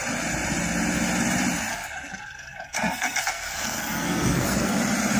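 Four-wheel-drive ute engine revving under load in soft beach sand during a vehicle recovery. It comes in two stretches with a lull between them, and a quick run of sharp clicks sits in the lull.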